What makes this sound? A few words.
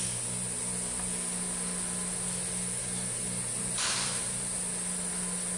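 hum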